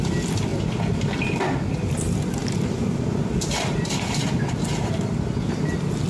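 Steady low rumbling background noise, with two brief rustles or clicks about one and a half and three and a half seconds in.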